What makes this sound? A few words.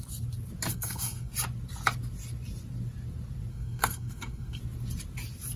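paper handling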